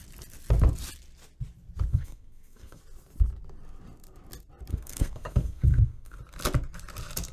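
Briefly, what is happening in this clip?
Cardboard packaging being handled.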